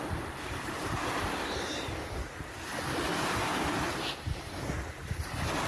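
Waves washing onto a sandy beach, swelling and easing, with wind rumbling on the microphone.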